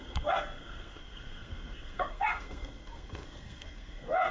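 A dog barking a few times: single barks about two seconds apart, then two quick barks near the end.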